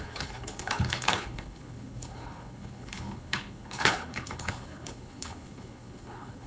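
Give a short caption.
Scattered clicks of a computer keyboard and mouse, coming a few at a time with pauses between, over a faint steady low hum.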